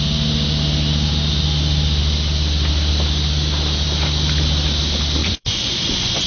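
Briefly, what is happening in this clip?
Insects trilling steadily in the background.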